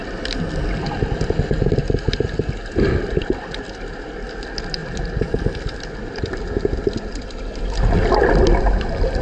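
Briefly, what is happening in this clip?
Underwater sound picked up by a GoPro action camera in its waterproof housing: muffled sloshing and gurgling water with scattered clicks and knocks.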